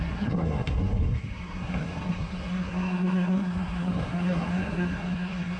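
Golf cart driving along a paved road, a steady hum from its drive running throughout. Wind rumbles on the cart-mounted microphone and drops away sharply about a second in.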